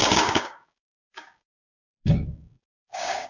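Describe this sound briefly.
Cardboard toy boxes and die-cast Tomica toy trucks being handled: intermittent scraping and rustling of card against card and of the toys on the cardboard.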